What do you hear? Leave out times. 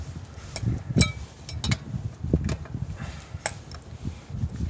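Metal clinks and taps of lug nuts and a lug wrench on a car wheel's studs as the nuts are turned off by hand, a dozen or so irregular sharp clicks.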